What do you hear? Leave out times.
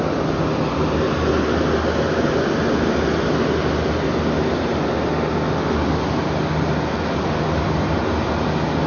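Steady low machine hum under a constant rushing noise.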